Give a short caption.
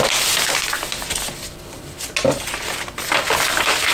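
Kraft wrapping paper crinkling and rustling as it is folded and creased by hand around a flat print, in uneven rustles with short crisp crackles.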